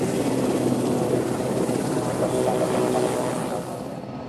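Aircraft engine noise, a dense rushing sound with a steady hum in it, dropping in level and losing its hiss about three and a half seconds in.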